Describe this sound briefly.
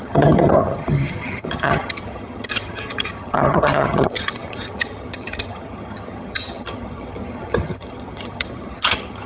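A semi-automatic pistol being field-stripped and reassembled by hand on a wooden table: irregular metallic clicks and clacks of the slide, barrel and recoil spring being worked apart and set down.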